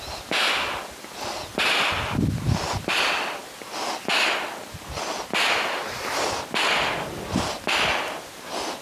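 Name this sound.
breathing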